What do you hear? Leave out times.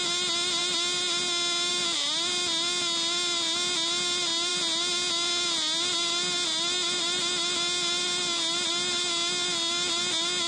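Cox Tee Dee .010 miniature two-stroke glow engine running flat out with a steady high-pitched whine, its pitch dipping briefly now and then. It is running a little rich.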